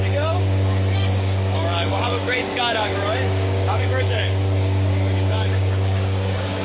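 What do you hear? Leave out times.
Steady low drone of the jump plane's engines and propellers inside the cabin.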